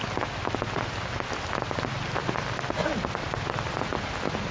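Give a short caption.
Steady rain falling on forest foliage, with many sharp ticks of large drops striking close by.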